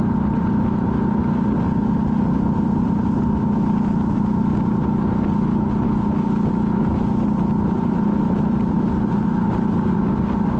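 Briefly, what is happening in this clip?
Yamaha MT-07 motorcycle's parallel-twin engine running steadily at cruising speed, heard from on the bike, a constant engine drone with no gear changes or revving.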